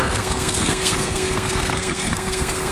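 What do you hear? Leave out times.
Sri Lanka Railways M8 diesel locomotive running at speed, heard from alongside its hood. The steady rush of engine, wheels on rail and wind is loud and dense.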